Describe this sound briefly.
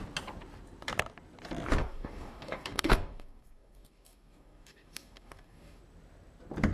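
A house door and knocking handling noises.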